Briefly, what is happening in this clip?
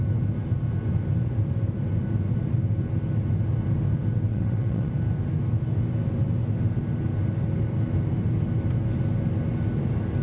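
Cabin noise of a Boeing 737-800 heard beside the wing, over its CFM56-7B turbofan engines. It is a steady deep rumble of engines and rushing air, with several steady engine tones humming above it.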